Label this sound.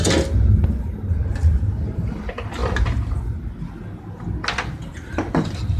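metal casing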